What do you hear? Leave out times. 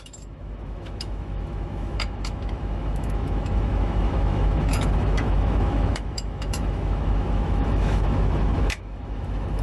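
Hand wrench and socket clinking against the alternator bracket and bolts of a CAT C15 diesel as the bolts are loosened.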